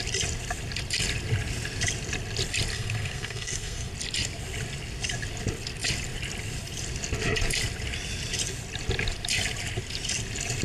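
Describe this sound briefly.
Small waves lapping and slapping against a sea kayak's hull as it moves through choppy water, in irregular sharp splashes with a low wash between them.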